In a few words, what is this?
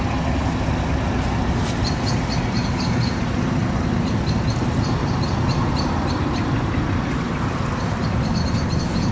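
bird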